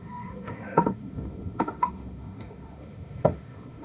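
A wooden baton knocking on the spine of a high-speed-steel knife to drive it into a log: four sharp knocks at uneven spacing, the first about a second in.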